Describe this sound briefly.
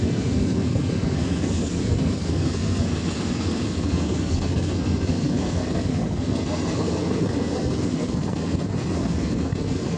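Double-stack container train rolling along at speed, a steady rumble and clatter of its well cars' wheels on the rails, heard from a car driving alongside.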